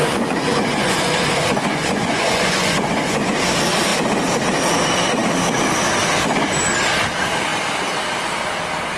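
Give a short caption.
A Tobu Tojo Line electric train passing close by: wheels clattering over rail joints, with a motor whine that shifts in pitch.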